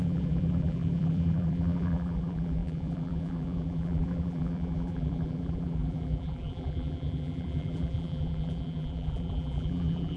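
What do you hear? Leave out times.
VDL Citea LLE 120 city bus's diesel engine running steadily, its low drone shifting slowly up and down in pitch with the load.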